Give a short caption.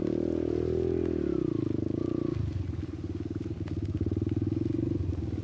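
Single-cylinder dirt bike engine running as it is ridden, its note rising and falling with the throttle.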